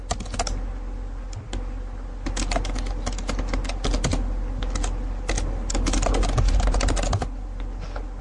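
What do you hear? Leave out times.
Typing on a computer keyboard: quick, irregular key clicks in runs with short pauses, as a line of text is entered.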